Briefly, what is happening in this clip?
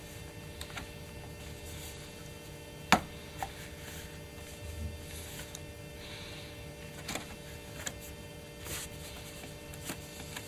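Scattered sharp clicks and taps of the Titanium PowerBook's metal base plate being handled and pressed onto the laptop body, a few louder clicks among quieter ones, over a steady low electrical hum.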